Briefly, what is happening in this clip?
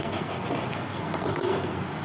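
Scattered light clicks and knocks of small metal tools (hex keys and screwdriver bits) being handled and set against the hard plastic case of a Bosch 108-piece tool kit, over a steady low hum.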